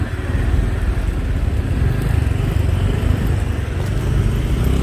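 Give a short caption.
A motor vehicle passing on the road beside the promenade.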